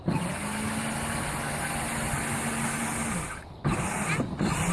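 Pink battery-powered ride-on toy Mustang driving over grass: its electric drive motors hum steadily with a rattling wash of noise. It starts with a click about a third of a second in, stops for about a second past the middle, then starts again near the end.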